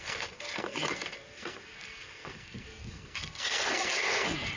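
Metal chain clinking and wood knocking as a wooden gate on a metal pipe post is handled, with a louder rush of noise about four seconds in. Strong wind buffets the microphone underneath.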